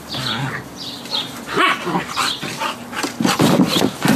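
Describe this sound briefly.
Husky vocalizing in play.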